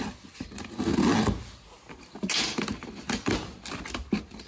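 Packing tape being slit and peeled off a cardboard box: scraping and ripping of tape, with sharp knocks and rustles from handling the cardboard. The longest rip comes about two and a half seconds in.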